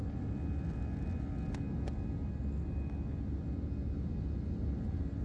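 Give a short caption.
Jet airliner's turbofan engines heard from a window seat in the cabin during the climb after takeoff.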